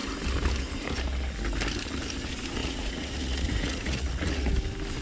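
Trek Remedy 9.7 full-suspension mountain bike descending a rocky dirt trail: tyres crunching over rock and dirt, with the chain and frame rattling in many small clicks. Wind buffets the helmet-mounted camera's microphone in low rumbles that come and go.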